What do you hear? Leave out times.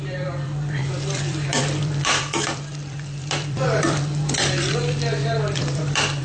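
A spoon scraping and knocking against a steel pan as beaten egg is stirred into sautéed capsicum and onion.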